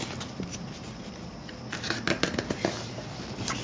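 Paper booklet being turned and opened by hand: faint rustles, scrapes and light taps of the pages, most of them about two to three seconds in.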